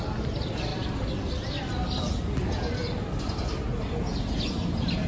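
A flock of small birds chirping as they settle to roost in a tree, many short high chirps overlapping several times a second over a steady low rumble.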